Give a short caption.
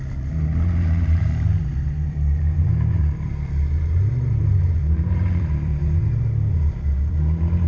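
McLaren 675LT's twin-turbo V8 idling, with several light blips of the throttle that briefly raise its pitch.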